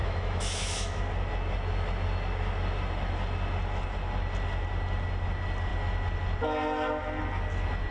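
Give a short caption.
A VIA Rail passenger train of F40PH-2 diesel locomotives and LRC coaches comes to a stop.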